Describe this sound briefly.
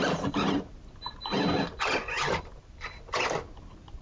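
Electric drive motor and gearbox of an FMS FCX24 Unimog 1/24-scale RC crawler whining in high gear. It comes in three throttle bursts.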